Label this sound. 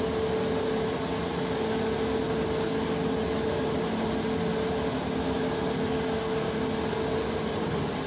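machine hum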